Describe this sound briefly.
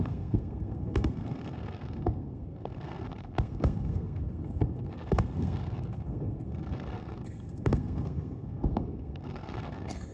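Fireworks bursting in quick succession.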